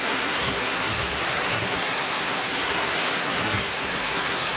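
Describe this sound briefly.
Mountain river rapids rushing over boulders, a steady, unbroken noise of whitewater. Irregular low gusts of wind buffet the microphone.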